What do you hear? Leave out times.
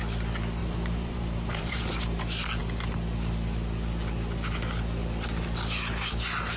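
Glossy paper pages of a CD album's photo book being turned and handled.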